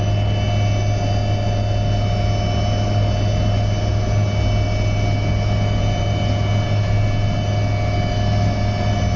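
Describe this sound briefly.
Cabin noise of an HAL Dhruv Advanced Light Helicopter with engines and rotors running: a loud, steady deep hum under a constant high whine.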